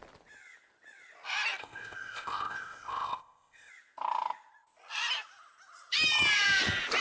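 Crows cawing: single harsh caws spaced about a second apart, then, about two-thirds of the way in, many crows cawing at once, louder and overlapping.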